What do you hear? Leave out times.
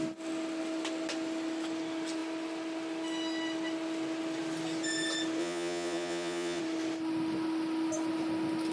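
A steady hum at one unchanging pitch, like a small electric motor running.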